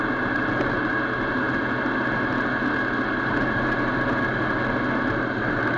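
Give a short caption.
Motorcycle engine running steadily while riding at road speed, with wind noise.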